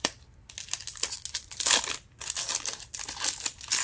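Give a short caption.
Crinkly trading-card pack wrapper being crumpled and torn open.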